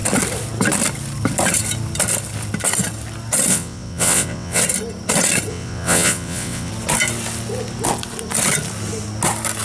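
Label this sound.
knife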